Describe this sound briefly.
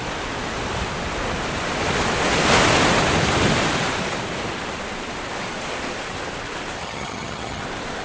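Steady rushing roar of a large waterfall, loud and deep.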